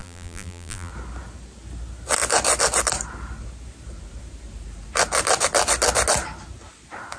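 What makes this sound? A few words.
nail file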